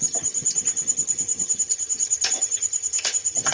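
Curry leaves, green chillies and mustard seeds sizzling and crackling with many small pops in hot oil in a kadai, the tempering for a chutney. A few sharper clicks about two and a half seconds in, and a cluster near the end, come from a wooden spatula stirring against the pan.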